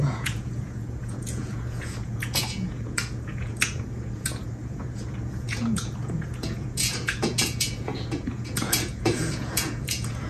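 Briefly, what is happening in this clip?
Close-miked chewing of two people eating by hand: irregular wet smacks and clicks of mouths and food, over a steady low hum.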